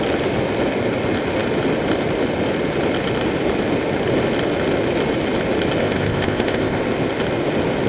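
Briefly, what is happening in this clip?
Buell 1125R V-twin running at a steady cruising speed, mixed with wind rush and tyre noise on the bike-mounted microphone.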